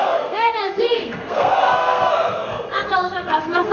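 A crowd shouting together in two long, drawn-out yells, followed by a voice speaking near the end.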